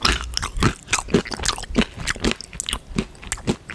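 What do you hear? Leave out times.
Close-miked eating: food being bitten and chewed with many sharp, irregular crunches and wet mouth clicks.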